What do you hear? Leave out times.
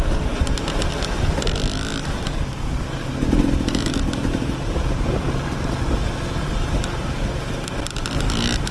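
Dirt bike engine running as the bike is ridden, with a few brief knocks along the way.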